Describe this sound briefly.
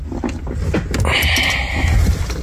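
Trim removal tool prying at a car's dashboard trim panel: scattered light clicks and ticks of the clips and plastic.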